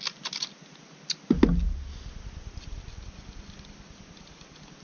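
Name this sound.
cordless driver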